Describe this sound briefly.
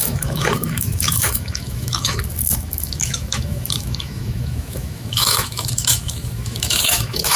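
Crispy deep-fried spiral potato being bitten and chewed.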